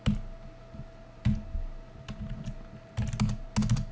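Computer keyboard keys being pressed: a couple of single clicks, then a quick run of presses about three seconds in, as digits are deleted from a number field. A faint steady hum runs underneath.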